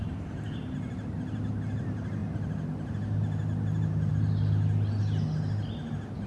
Wooded area, Reading University Campus, Reading, UK - Baby woodpeckers?
I have recently discovered a beautiful pocket of woodland at the fringes of the Harris Gardens in the grounds of Reading University and I wanted to go there to listen to the sounds of the birds who are all very busily chirruping away just now with their babies and their nests. I found a nice clearing, resonant with the songs of birds, but then became aware of something – amplified through my microphones – high up and high pitched in the trees. Luckily I was recording using Chris-Watson’s pro-tip to attach two omni-directional microphones to a coathanger. This gives you a lovely stereo impression of ambient sound, but it also means that when you hear a difficult-to-access sound that is high up, you can wedge your coathanger on a stick and poke it up to the source. That is what I did, standing in a clearing still and near to a tree, watched over by two anxious woodpeckers. I think this sound is what I heard – the sound of their babies in a nest inside the tree. Isn’t it amazing?